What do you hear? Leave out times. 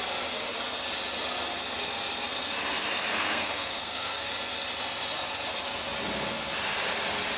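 Pre-filled syringe filling machine running.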